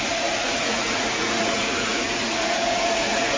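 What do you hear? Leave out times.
Carpet steam-cleaning (hot water extraction) vacuum running steadily, with a steady whine over its rushing air.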